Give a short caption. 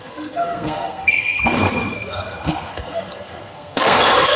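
Doubles badminton rally with racket hits on the shuttlecock and players moving on the court.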